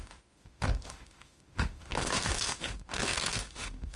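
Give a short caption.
White, fluffy slime with small clay bits being pressed, stretched and squeezed by hand, giving a dense run of small crackles and sticky pops. The sounds come in clusters, loudest while it is pulled and squished.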